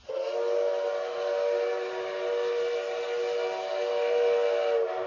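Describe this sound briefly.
Steam whistle of the Mogiana 206 steam locomotive blowing the level-crossing signal as it approaches.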